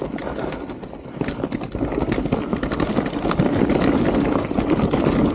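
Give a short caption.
Mountain bike ridden fast down a dirt trail: a steady rumble of the tyres rolling over the dirt, constant small rattles and knocks from the bike over roots and bumps, and wind on the microphone.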